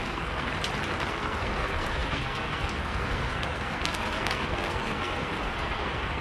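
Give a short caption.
Rain beating on a roof: a steady wash of rain with scattered sharper drop hits.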